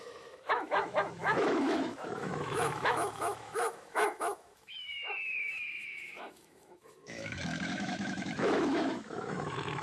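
Loud, deep animal growls and roars in several bouts, broken by abrupt cuts. About four and a half seconds in, a high falling tone with a few sharp clicks sounds briefly.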